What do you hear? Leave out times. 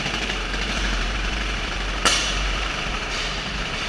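Go-kart engines running steadily during a race, with a strong deep rumble.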